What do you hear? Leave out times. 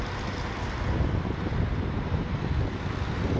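Wind buffeting a phone's microphone: a loud, gusty rumble, with a faint steady hum underneath.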